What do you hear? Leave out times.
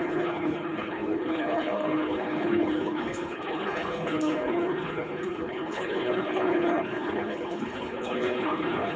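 Change ringing on Bristol Cathedral's ring of eight church bells, a 21 cwt ring tuned to E-flat, heard from the ringing chamber below. The bells strike in an even, unbroken stream of changes.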